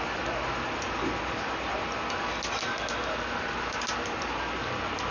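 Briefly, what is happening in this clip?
Split-wood kindling catching fire on charcoal in a grill, crackling with scattered sharp pops at irregular intervals over a low steady hiss.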